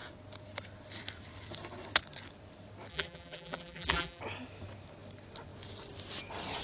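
Handling noise: scattered soft clicks and taps with bits of rustling, and a short burst of rustling near the end.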